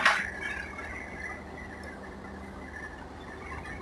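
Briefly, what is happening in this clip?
Cement mixer truck's diesel engine running steadily.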